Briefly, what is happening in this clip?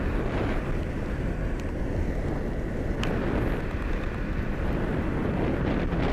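Steady wind buffeting on the microphone of a moving motorcycle, with road and engine noise beneath it and a few brief clicks.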